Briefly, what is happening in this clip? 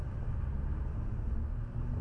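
Inside the cabin of a BMW F30 328i with its N20 turbocharged four-cylinder, driving at speed: a steady low rumble of engine and tyre noise.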